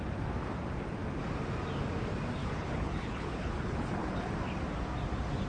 廣福公園, Tucheng Dist., New Taipei City - in the Park
in the Park, Traffic Sound, Birds singing
Zoom H4n +Rode NT4